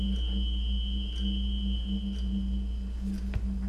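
A low, steady drone with a thin, high held tone above it that fades out about three quarters of the way through. It is an eerie ambient underscore with no piano notes struck.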